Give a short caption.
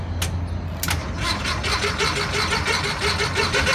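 A sequence of sports-car engine sounds. A Lamborghini Huracán's V10 accelerates with a rising note.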